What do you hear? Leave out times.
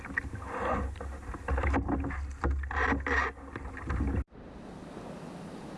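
Water splashing and irregular knocks against a plastic fishing kayak, over a heavy rumble of wind on the microphone.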